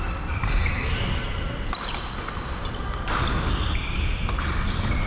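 Badminton rally: a string of sharp racket-on-shuttlecock hits, the strongest about a second and a bit apart, with short squeaks of court shoes on the hall floor over a steady low hall rumble.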